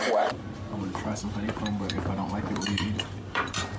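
Metal cutlery clinking against a plate and tabletop: a few sharp clinks near the end, one ringing briefly.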